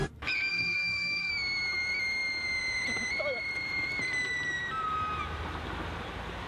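A high, steady whistle-like tone that steps slightly down in pitch a couple of times and stops about four and a half seconds in, followed by a low rumbling hiss.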